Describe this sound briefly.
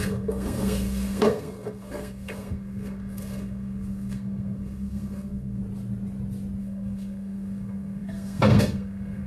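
Scattered knocks and clatter of kitchen things being handled, over a steady low hum.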